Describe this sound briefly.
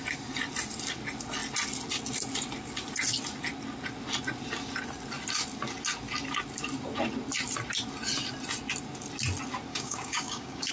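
Close-miked eating by hand: wet mouth clicks and chewing, with fingers pressing and mixing rice and sambal in a bowl. Many short sharp clicks at an irregular pace over a faint steady hum.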